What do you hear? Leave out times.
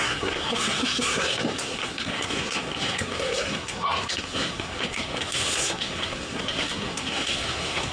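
Two people eating rice and stew close to the microphone, chewing with their mouths and tapping chopsticks against porcelain rice bowls in many small clicks.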